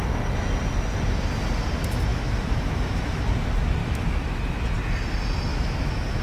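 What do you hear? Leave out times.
Steady low outdoor background rumble, with faint thin high tones coming and going over it.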